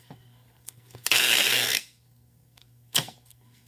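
Paperless butyl joist tape (G-Tape 3035) pulled off a handheld packing-tape gun in one quick stretch along a wooden joist: a loud ripping peel lasting under a second. A single sharp click follows about a second later.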